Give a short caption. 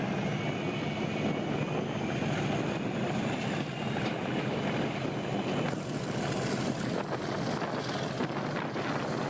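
Class 37 diesel locomotive's English Electric V12 engine working hard under power, heard close up from the coach behind it, with its turbocharger whistling.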